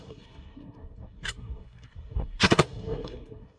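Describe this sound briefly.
A 5.56 AR-15 with a Rare Breed forced-reset trigger firing in short, quick strings of shots with breaks between them. The stoppages are put down to a faulty magazine.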